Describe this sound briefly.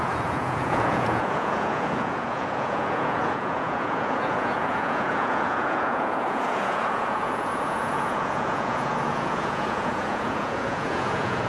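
Steady motor-vehicle noise with no revving.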